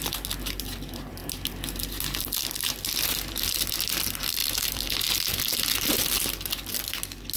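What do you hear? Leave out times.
Paper and clear plastic bread packaging crinkling and tearing as it is opened by hand, in irregular stretches.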